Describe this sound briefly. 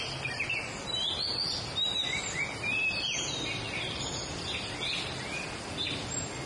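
Wild birds calling over and over in short, repeated whistled phrases above a steady background hiss.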